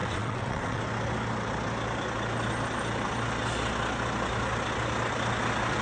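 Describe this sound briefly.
Kenworth cab-over truck's diesel engine running as the rig drives slowly past, hauling a double trailer.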